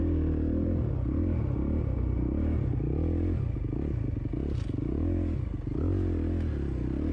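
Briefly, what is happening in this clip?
Dirt bike engine running along a trail, its pitch rising and falling as the throttle is opened and closed, with constant clattering and rattling over the rough ground.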